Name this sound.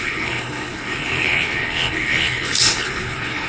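hair clippers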